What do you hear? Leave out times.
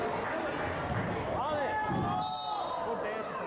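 Crowd noise in a large gym during a basketball game: many voices talking and calling out, with a basketball being dribbled on the hardwood court.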